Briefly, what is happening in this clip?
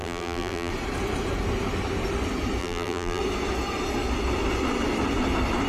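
Tank wagons of a long freight train rolling past on the rails.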